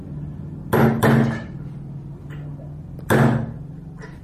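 Hammer striking a steel setting tool driven into a drop-in anchor clamped in a vise, forcing the anchor's cone in so its slotted sleeve expands. Two quick metallic blows about a second in and one more a little after three seconds, each with a short ring.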